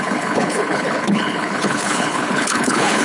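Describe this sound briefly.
Suzuki car's engine running, heard from inside the cabin as a steady hum. Many short clicks and rustles come from the phone being handled against clothing.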